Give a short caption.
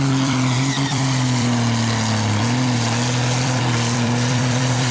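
John Deere 6076 six-cylinder turbodiesel in a pulling tractor, running flat out under heavy load as it drags the weight sled.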